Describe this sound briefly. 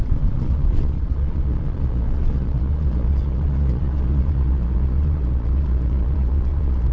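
Socata TB9 Tampico's four-cylinder Lycoming engine and propeller running at low power, heard from inside the cockpit through touchdown and the landing roll.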